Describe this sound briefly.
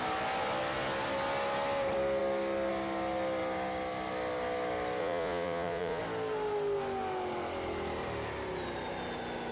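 BMW E92 M3's V8 engine running on a chassis dynamometer.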